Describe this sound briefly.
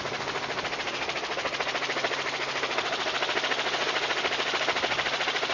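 Helicopter noise heard from inside the cabin.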